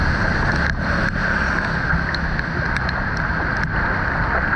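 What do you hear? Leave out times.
Muddy floodwater rushing and churning into a partly cleared curbside storm drain. Low wind rumble on the microphone runs under it.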